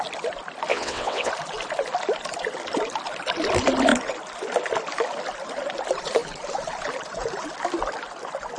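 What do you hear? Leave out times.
South Platte River current running steadily close by, a continuous watery rush with many small splashes and trickles.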